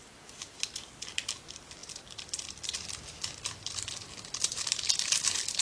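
Ramen seasoning packet crinkling as it is handled and squeezed out over a mixing bowl, a scatter of crackles that grows dense about four and a half seconds in.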